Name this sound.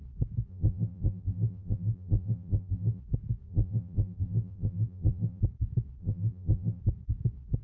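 heartbeat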